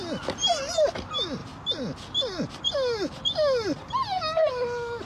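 Rottweiler whining in a tantrum to get other dogs to notice him: a string of short whines that drop steeply in pitch, about two a second, ending in a longer whine that slides down and holds. A brief sharp sound comes near the end.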